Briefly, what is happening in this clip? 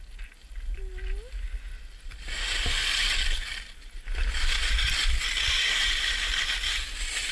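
Skis scraping and skidding over hard, icy snow through a run of turns, in four long swells of scraping noise with a low wind rumble on the microphone.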